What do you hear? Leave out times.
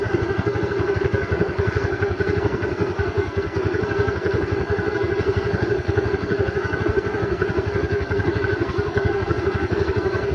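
An engine idling steadily close by, most like a motorcycle's, with an even pulsing that never changes.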